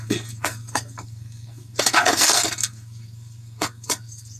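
Coconut-shell moulds being knocked to release set palm jaggery (karupatti) cakes: two pairs of sharp knocks, with a louder clattering burst about two seconds in.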